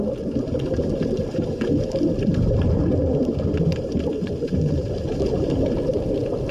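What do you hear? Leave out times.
Muffled underwater sound of a scuba diver breathing through a regulator.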